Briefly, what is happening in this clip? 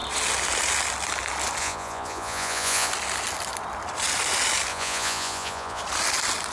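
Footsteps rustling and crunching through grass and dry leaves in irregular surges, as someone creeps up close.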